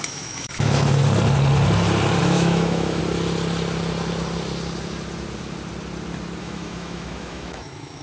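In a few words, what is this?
engine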